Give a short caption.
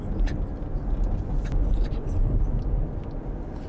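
Road noise inside a moving car's cabin.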